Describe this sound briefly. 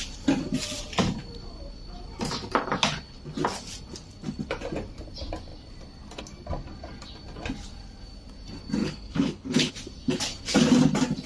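Scattered knocks and clicks of objects being handled.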